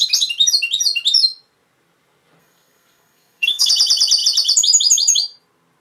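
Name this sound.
goldfinch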